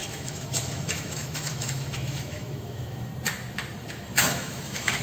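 Light, scattered clicks and a short scrape about four seconds in, from hands lighting the burner to heat the test tube, over a low steady hum.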